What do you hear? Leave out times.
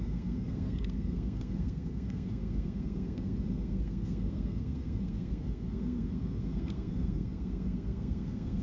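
Steady low rumble of jet engines and rushing air heard inside the cabin of a Boeing 737 on final approach, with a constant hum underneath.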